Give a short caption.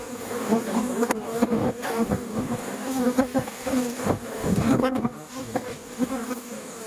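A swarm of honeybees buzzing loudly and continuously around a traditional basket hive that has been taken down and is being opened; the bees are disturbed. It is a dense hum of many overlapping, wavering tones, with a few short knocks from the hive being handled.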